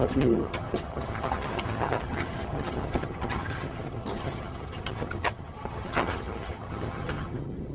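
Scattered light clinks and knocks of restraint chains and handcuffs on shackled youths as they are walked, with faint low voices.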